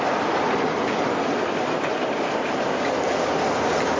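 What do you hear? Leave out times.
Class 47 diesel locomotive running light engine, its engine and wheels growing steadily louder and deeper as it draws closer.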